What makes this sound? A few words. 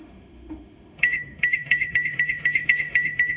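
microwave beeper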